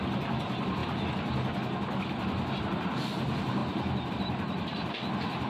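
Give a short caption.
Concrete mixer machine's engine running steadily, with a few faint clinks of metal pans mixed in.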